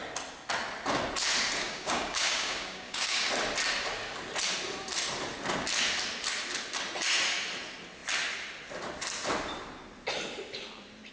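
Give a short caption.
Stepping.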